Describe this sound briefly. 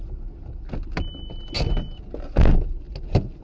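Low vehicle rumble with a few sharp knocks and two short high beeps.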